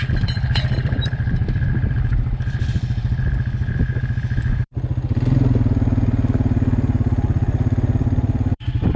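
Quad bike engine running with an even, pulsing beat. After a brief dropout about four and a half seconds in, its note comes back higher, as if under more throttle.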